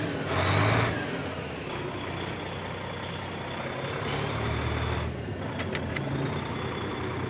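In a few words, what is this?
truck engine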